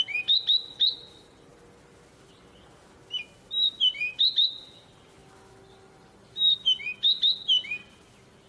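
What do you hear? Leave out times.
Caged magpie-robin singing.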